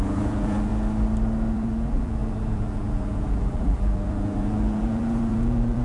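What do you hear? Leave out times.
Lotus Elise 240 Final Edition's supercharged Toyota four-cylinder engine pulling under throttle.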